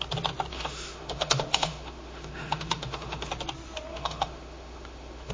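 Typing on a computer keyboard: irregular key clicks as a login name and password are entered, with a pause of about a second near the end before a last few keystrokes.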